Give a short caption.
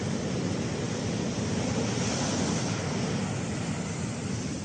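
Waves breaking and washing up a sandy beach, with wind on the microphone.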